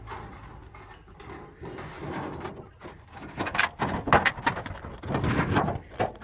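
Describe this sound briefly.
Aviation snips cutting through a sheet of galvanized steel in an irregular run of sharp cuts, one at each squeeze of the handles.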